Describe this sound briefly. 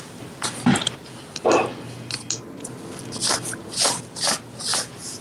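Scattered faint clicks and short rustles of handling noise.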